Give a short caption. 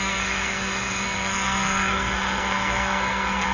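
Blackhead vacuum pore cleaner running with a steady electric motor hum.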